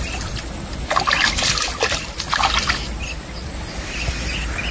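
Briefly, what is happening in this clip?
Outdoor ambience beside a small pool: a steady thin high whine.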